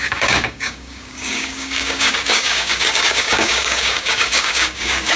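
PAA Peregrino shaving brush scrubbing lather onto the face and neck, an uneven brushy swishing that rises and falls. Two sharp knocks come in the first half second, before the brushing.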